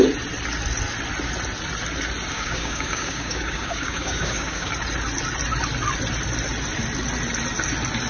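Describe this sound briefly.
Garden hose running a thin stream of water that splashes onto wooden deck boards, a steady trickling wash.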